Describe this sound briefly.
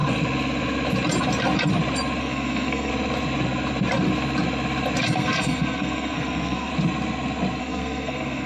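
Mini excavator's diesel engine running steadily as the machine wades through deep water.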